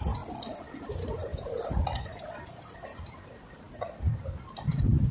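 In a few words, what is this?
high heels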